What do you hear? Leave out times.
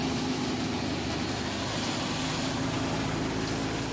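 A FIAT 640 tractor's diesel engine running steadily while it drives a wheat thresher that is threshing wheat. A steady rushing noise from the thresher lies over the engine's even note.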